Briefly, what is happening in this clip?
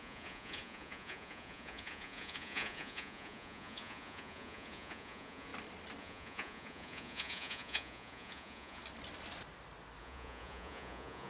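Bicycle drivetrain turned by hand: the rear hub's freehub pawls tick fast and steadily as the wheel spins.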